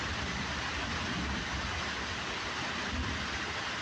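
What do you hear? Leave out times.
Steady background hiss.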